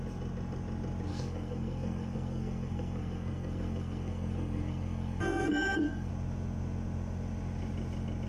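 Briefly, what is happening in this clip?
Sirona inLab MC XL dental milling unit running its calibration cycle: a steady machine hum.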